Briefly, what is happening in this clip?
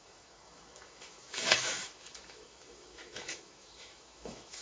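Masking tape and paper being handled and pressed down with gloved hands: soft rustles and a few light taps.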